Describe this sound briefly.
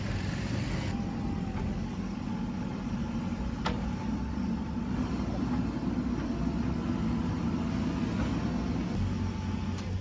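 JCB backhoe loader's diesel engine running steadily under load while the rear backhoe digs.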